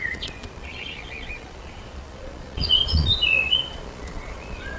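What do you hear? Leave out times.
Songbirds singing and chirping in short, high phrases.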